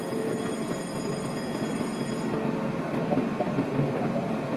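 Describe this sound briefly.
Panama Canal lock locomotive ("mule") running along its rail track beside the lock: a steady, dense mechanical clatter with some wheel squeal.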